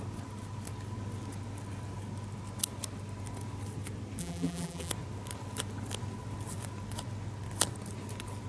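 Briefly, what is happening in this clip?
Tiny foil gum wrapper being folded and creased between the fingers: faint scattered crinkles and sharp clicks.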